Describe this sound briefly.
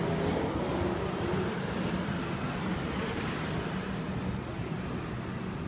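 City street traffic.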